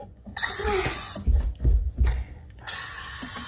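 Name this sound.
lorikeet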